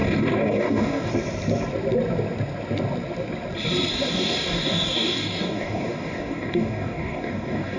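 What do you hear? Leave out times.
Scuba diver breathing through a regulator underwater.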